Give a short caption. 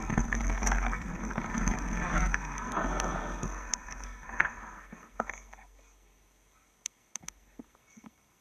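Mountain bike riding fast down a dirt trail.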